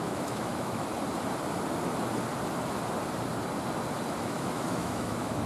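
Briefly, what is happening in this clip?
Steady rushing of water flowing below a hydroelectric dam, an even roar at a constant level.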